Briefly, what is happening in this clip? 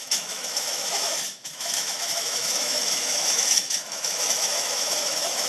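Electric drive motors and gearboxes of an omni-directional-drive robot whirring as it drives across carpet, with a rattle from the frame; the sound rises and falls with the driving and drops briefly several times as the robot pauses.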